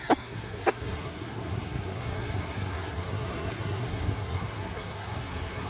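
Steady rumble of road traffic passing overhead mixed with the rush of flowing water, with two sharp clicks about half a second in.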